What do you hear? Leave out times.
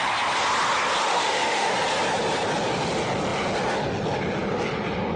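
Dassault delta-wing fighter jet's engines running at display power in a continuous roar.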